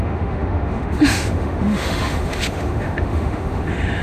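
Steady low rumble inside a parked car's cabin, with one short sharp sound about a second in.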